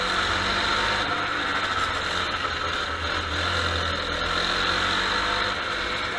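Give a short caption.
Go-kart engine heard from on board during laps of a wet track, its pitch rising and falling as the throttle is worked through the corners.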